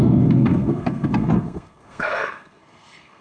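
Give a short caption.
Citroën Berlingo's sliding side door unlatched with a click.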